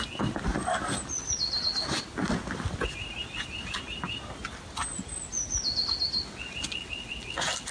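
Songbirds singing in repeated phrases, a rapid trill of short even notes and a phrase that steps down in pitch, each coming back every few seconds. Faint scuffs and knocks come and go underneath.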